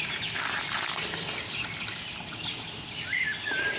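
Birds chirping, with a few short ticks about a second in.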